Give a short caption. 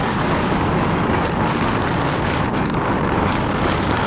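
Steady wind rushing over the microphone of a motorbike riding at highway speed, with the bike's running and road noise beneath it.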